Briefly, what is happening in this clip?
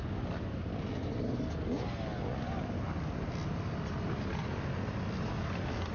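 Engines of a large pack of dirt bikes and ATVs running together, with several revving at once so their pitches rise and fall over one another over a steady low rumble.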